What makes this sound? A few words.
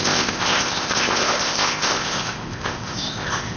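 plastic packaging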